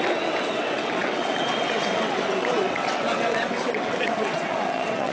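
Football stadium crowd: a steady din of thousands of voices, with several thin high whistles coming and going over it.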